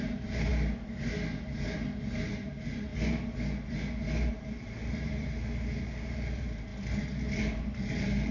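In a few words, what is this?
car engine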